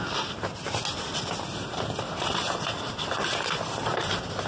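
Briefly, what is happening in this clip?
Printed collage paper being handled and laid onto a journal page.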